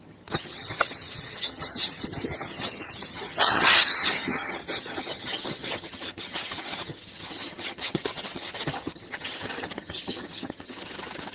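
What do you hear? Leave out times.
Sandpaper scuffing a rubber bicycle inner tube in quick back-and-forth strokes, roughening the rubber around the puncture to prepare it for a patch.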